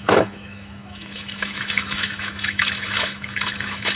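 A steel bowl is set down on concrete with one sharp knock, then water from a garden hose splashes into the bowl, rinsing okra.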